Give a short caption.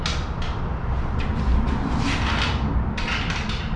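An open-end wrench working a bolt that fastens an awning bracket to a steel roof basket: irregular metal clicks, clinks and scrapes as the wrench is turned and reset on the bolt head.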